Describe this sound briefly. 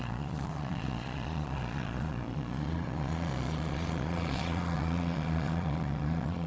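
Steady low engine drone at a constant pitch, holding unchanged.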